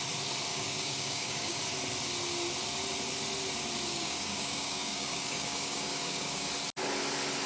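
Concrete mixer truck running steadily, a hum with a hiss over it, while wet concrete slides down its chute into a footing. The sound drops out for an instant about six and a half seconds in.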